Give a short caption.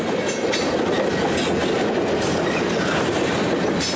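Freight train of mostly empty boxcars rolling past close by: a steady rumble of steel wheels on rail with rapid, repeated clicking over the rail joints.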